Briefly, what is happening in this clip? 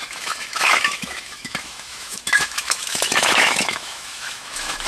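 Camping gear being handled by hand: metal cookware and bottles clinking and knocking as they are taken from a padded gear bag.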